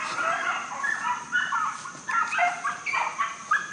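A pack of rabbit hounds baying in full cry while running a rabbit hard, several high voices overlapping continuously. One dog has a high-pitched squealing mouth.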